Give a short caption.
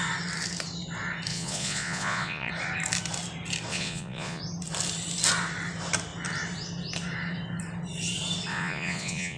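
An orange being peeled by hand, the peel tearing and rustling in short strokes. Birds call over and over in the background over a steady low hum.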